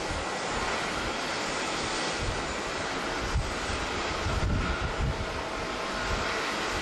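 Twin-engine jet airliner climbing away after takeoff, its engines at climb power giving a steady, broad, loud noise. Gusts of wind buffet the microphone with low thumps a few times in the second half.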